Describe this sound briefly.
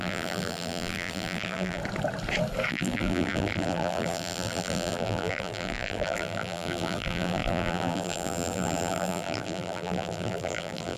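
Scuba diver's breathing heard underwater.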